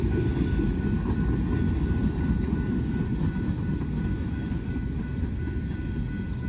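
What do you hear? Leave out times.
Empty coal cars of a long freight train rolling past, a steady rumble and rattle of wheels on the rails, with steady high ringing tones running through it.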